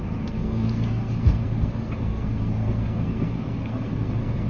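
A steady low hum, with one brief soft knock about a second in.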